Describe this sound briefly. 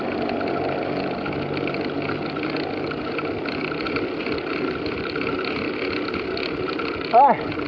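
Steady running noise of a bicycle ridden on a paved road.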